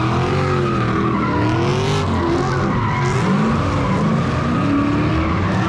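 V8 drift car's engine revving up and down over and over, with tyres squealing steadily as the car drifts.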